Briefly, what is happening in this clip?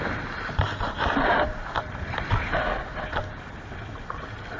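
Choppy lake water slapping and splashing against a kayak as it is paddled, over a steady rush of water.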